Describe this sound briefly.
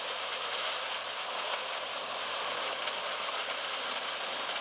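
Morbark 30RXL whole-tree chipper running under load, its engine and chipping mechanism making a loud, steady mechanical din while logs are fed in and chips are blown out.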